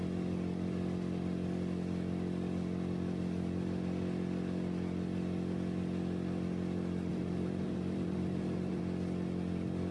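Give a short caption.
Small gasoline engine of a pressure-washing rig running steadily at a constant speed.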